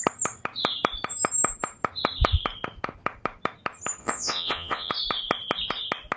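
Small birds chirping in short, falling calls over a fast, even ticking of about six clicks a second.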